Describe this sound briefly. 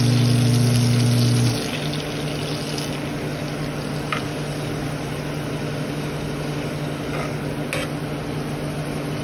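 A stick of butter sizzling and bubbling as it melts in a hot nonstick pot, pushed about with a fork that clicks against the pan a few times.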